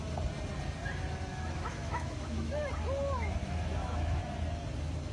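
A dog barking in a few short yelps around the middle, over a low steady rumble.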